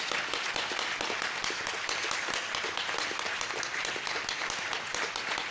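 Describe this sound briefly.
Audience applauding.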